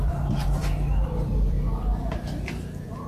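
Soft handling noises and faint clicks as fingers press a coil of wet clay onto the wall of a small clay teapot, over a steady low hum that fades about three seconds in.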